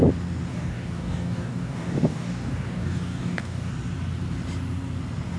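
A steady low hum with an engine-like drone, with a brief soft sound at the start and another about two seconds in.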